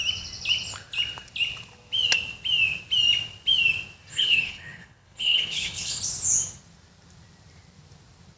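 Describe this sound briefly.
Songbirds singing: a varied run of high chirps, fast trills and quick descending note series.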